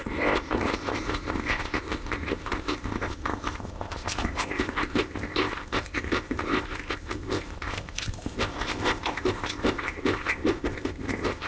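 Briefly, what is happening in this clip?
Close-up eating sounds.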